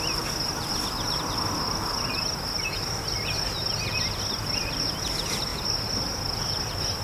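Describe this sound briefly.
Insects chirring steadily at a high pitch.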